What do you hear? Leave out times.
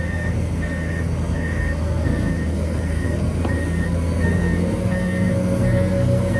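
Amphibious long-reach Komatsu excavator with its diesel engine running steadily and its travel alarm beeping in an even, repeating rhythm as it crawls on its pontoon tracks.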